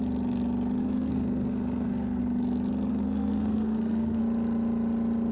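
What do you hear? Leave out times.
Polaris Sportsman 850 High Lifter ATV's twin-cylinder engine running under way at a fairly steady speed, its pitch drifting a little up and down with the throttle.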